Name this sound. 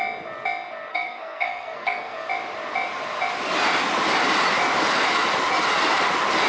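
freight train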